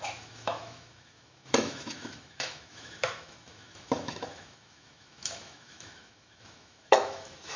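Raw bone-in mutton pieces being set down one by one in an empty metal pressure cooker: irregular soft knocks and thuds of meat and bone against the pot, with the sharpest one about seven seconds in.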